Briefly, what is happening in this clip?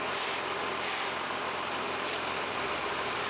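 Nissan Patrol Y60 off-roader's engine running as it crawls through a muddy creek bed.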